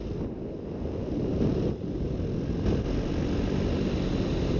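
Paramotor engine and propeller running, heard from the pilot's harness with heavy wind rush on the microphone; it grows louder over the first couple of seconds and then holds steady.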